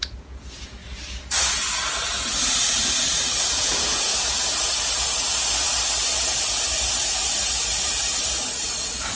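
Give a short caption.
Compressed air rushing from a homemade air tank through a tire inflator gauge into a bicycle tire valve.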